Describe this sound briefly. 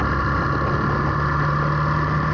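Zontes T350 motorcycle's single-cylinder engine running under way, with wind noise on the microphone.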